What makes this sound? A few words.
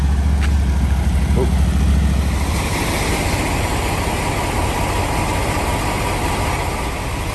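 vehicle engine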